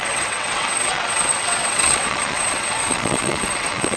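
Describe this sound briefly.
Diesel engine of an Escorts hydra crane running steadily while it holds and lowers a road roller.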